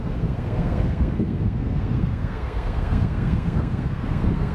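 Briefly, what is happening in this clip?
Wind buffeting the microphone: a loud, rough low rumble that rises and falls in gusts.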